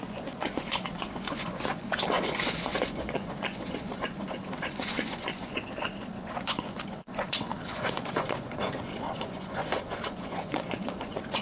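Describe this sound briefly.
Close-up eating sounds: a person biting into and chewing juicy grilled sausages, with many short clicks of chewing.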